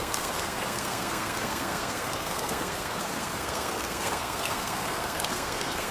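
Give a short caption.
Gentle, steady rain: an even hiss with scattered sharp ticks of single drops.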